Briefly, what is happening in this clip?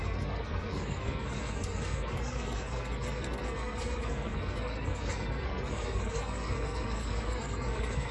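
Heavy truck engine idling steadily, with a thin stream of water splashing into a puddle.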